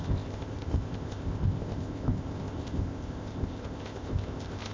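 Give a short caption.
Rain pattering on a car windshield over the steady low road rumble inside the moving car's cabin.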